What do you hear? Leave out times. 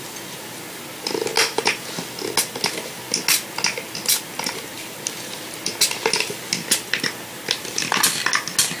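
Pump-spray fragrance mist bottle worked again and again.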